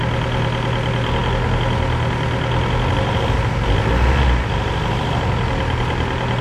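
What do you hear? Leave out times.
Linde H50D diesel forklift running, with a steady engine drone and whine that swells a few times.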